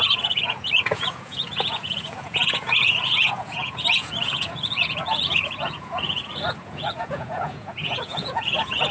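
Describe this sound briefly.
Muscovy ducklings peeping, a dense chorus of short, high-pitched peeps.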